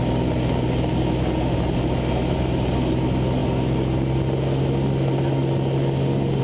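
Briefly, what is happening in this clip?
Cessna 175's engine and propeller droning steadily in flight, heard inside the cabin.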